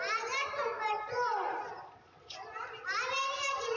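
A young boy speaking into a handheld microphone, with a short pause a little past halfway.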